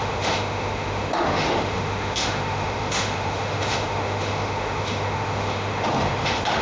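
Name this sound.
car bonnet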